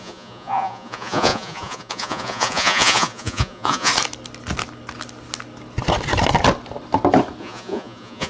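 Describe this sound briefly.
Hands handling and opening plastic- and foil-wrapped trading card boxes and packs: irregular crinkling and rustling of the wrappers, with a couple of dull thumps as things are set down.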